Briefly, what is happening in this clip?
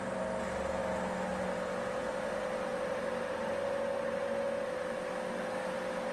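Vertical milling machine running.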